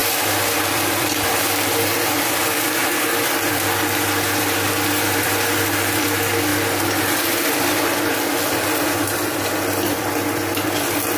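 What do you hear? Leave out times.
Steady hiss and low hum of pots cooking on the stove: potatoes boiling in water and garlic frying in oil under a pot of spinach, with faint rustles and clicks as spinach leaves are pressed into the pot.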